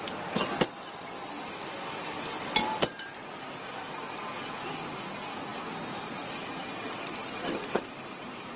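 Aerosol spray-paint can spraying in a steady hiss, broken by a few sharp clicks.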